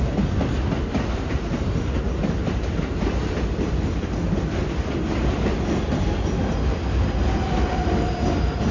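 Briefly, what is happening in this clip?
R160 subway train approaching on elevated track and running close alongside.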